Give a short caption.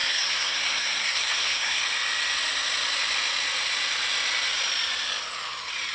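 Corded electric drill spinning an abrasive wheel against wet glass pool tile, grinding off calcium deposits: a steady motor whine over a gritty grinding hiss.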